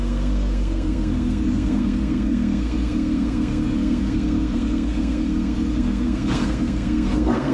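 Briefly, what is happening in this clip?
Supercharged inline-four engine of a 2023 Kawasaki Ninja H2 with a Vandemon full titanium exhaust, running on a chassis dyno.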